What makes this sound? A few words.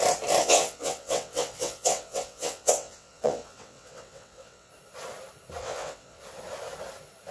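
spray bottle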